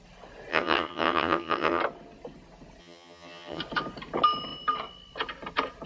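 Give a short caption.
Rotary telephone being worked.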